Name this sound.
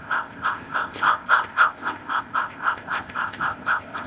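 model train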